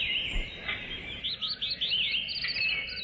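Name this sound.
bird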